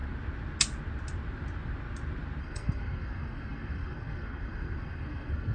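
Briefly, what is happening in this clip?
Steady low hum of an indoor shooting range's ventilation.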